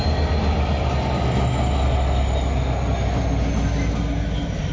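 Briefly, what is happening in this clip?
GB Railfreight class 66 diesel locomotive with its two-stroke V12 engine, running alone as a light engine, passing close by at low speed and drawing away.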